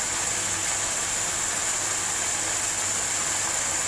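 Minced meat and crushed garlic-ginger paste sizzling steadily in a hot wok, a constant hiss as the water released by the garlic fries off.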